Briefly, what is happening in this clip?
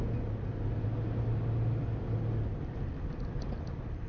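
Toyota FJ Cruiser's 4.0-litre V6 running steadily as the truck drives a rocky off-road trail, with rolling noise underneath and a few sharp clicks.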